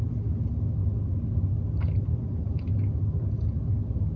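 Steady low room hum, with a few faint clicks from a plastic soda bottle being handled and lifted for a sip near the end.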